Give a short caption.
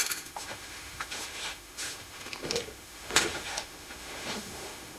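Kitchen clatter: scattered knocks, clinks and thuds of things being handled and set down on a counter.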